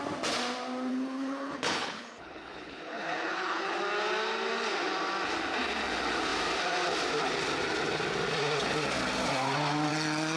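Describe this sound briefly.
Several rally cars driven hard in turn, one after another: their engines rev up and fall back through repeated gear changes.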